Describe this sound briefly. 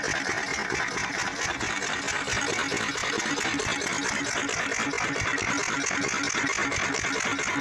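Old single-cylinder stationary diesel engine of an irrigation pumpset, running steadily with an even, rapid beat.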